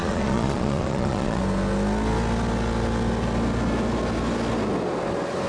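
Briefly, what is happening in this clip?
Side-by-side buggy's engine running under load from on board, its pitch rising and falling several times as the throttle opens and closes over the dunes.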